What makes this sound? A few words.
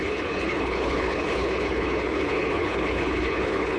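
jet engine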